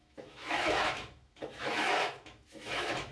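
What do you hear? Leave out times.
Stanley RB5 hand plane shaving down the raised outer strips of a glued-up wooden board.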